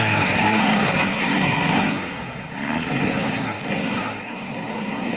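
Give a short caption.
Classic Volkswagen Beetle's air-cooled flat-four engine revving up and down again and again as the car is drifted on snow.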